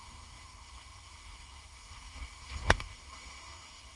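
A five iron striking a golf ball off the fairway: a single sharp click about three seconds in, otherwise only faint open-air background.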